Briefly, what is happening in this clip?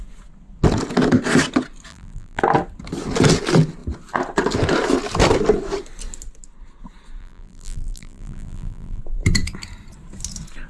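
Cardboard box of a new furnace blower motor being opened and unpacked by hand: irregular rustling, crinkling and tearing of cardboard and wrapping, in uneven bursts with short pauses.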